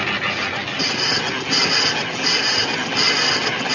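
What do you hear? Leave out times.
A manual lathe running with a large spoked gear blank turning in it and the tool working the hub face.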